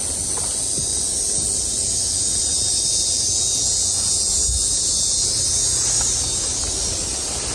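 Steady high-pitched insect chorus in the woods, with a low rumble underneath and a soft bump about four and a half seconds in.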